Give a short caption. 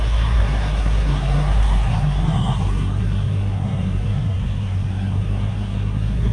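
Off-road 4x4 engines running and revving as vehicles work through deep mud, the engine pitch rising and falling.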